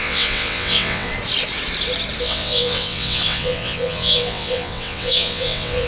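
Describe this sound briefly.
Small songbirds chirping in quick, repeated notes, over a low steady hum.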